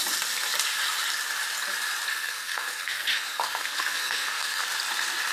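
Raw chicken pieces dropped into hot oil in a non-stick pot, setting off a loud frying sizzle that starts suddenly and keeps on, with scattered knocks of a wooden spoon stirring the pieces.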